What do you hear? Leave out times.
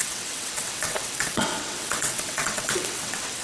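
Typing on a computer keyboard: faint, irregular keystrokes.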